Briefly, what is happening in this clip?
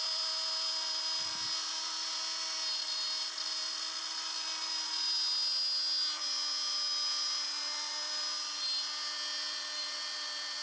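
Makita handheld router running at speed while its bit cuts grooves into wood: a steady high motor whine that dips briefly now and then as the cut loads it.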